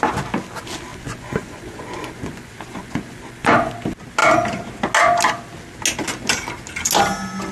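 Metallic clicks, taps and clatter of a T-handle hex key and a stock mechanical disc brake caliper as its mounting bolts are undone and the caliper is lifted off the rotor, in scattered clusters with a short metallic ring near the end.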